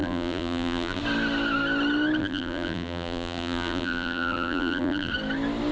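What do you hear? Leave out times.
Drift cars on wet asphalt: an engine revving up and down again and again while the tyres squeal.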